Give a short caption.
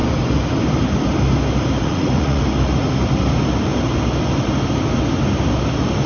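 Steady engine drone and airflow noise inside the cabin of an aircraft on its approach to land, with a low hum and a faint high whine holding level throughout.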